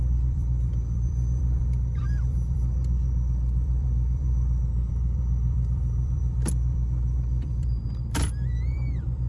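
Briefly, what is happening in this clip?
Chevrolet Caprice Classic's engine running with a steady low rumble, heard from inside the cabin as the car moves slowly. A few faint chirps and a couple of sharp clicks sit over it.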